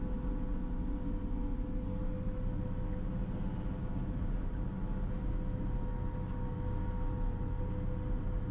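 John Deere 772BH motor grader running steadily under load as it plows snow, heard from inside the cab: a constant low engine drone with a steady whine over it.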